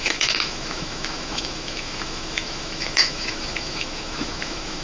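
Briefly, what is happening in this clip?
A cat crunching dry kibble eaten from a hand. The chewing is quiet.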